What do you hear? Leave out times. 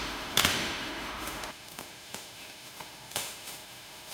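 Clear plastic wrapping around a camera bag crinkling and crackling as it is handled and pulled open.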